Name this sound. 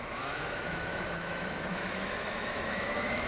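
RC car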